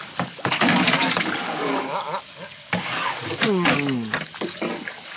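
A paddle dipping and pulling through canal water with splashing, and a few sharp knocks against the small boat's hull. A man's voice sounds loudly twice over it.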